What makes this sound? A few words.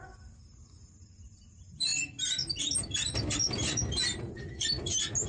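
dog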